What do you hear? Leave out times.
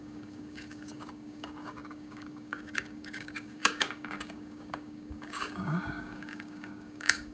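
Small clicks and scrapes of a clear plastic action-figure display stand.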